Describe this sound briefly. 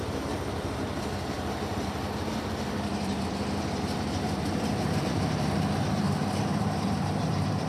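2017 Vermeer towable wood chipper's engine running steadily at one constant speed.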